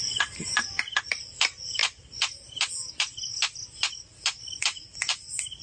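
Calling insects: a steady high-pitched drone with sharp, regular ticking of about three ticks a second.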